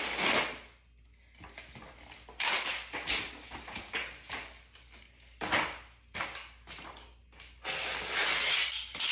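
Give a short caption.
A large cardboard furniture box being broken down by hand.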